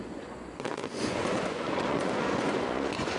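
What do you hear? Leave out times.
A 40-shot, 30 mm firework cake firing in a fan.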